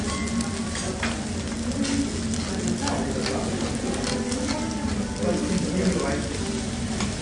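A5 wagyu sirloin steak sizzling steadily on a hot teppanyaki steel griddle, with scattered pops and crackles of spitting fat.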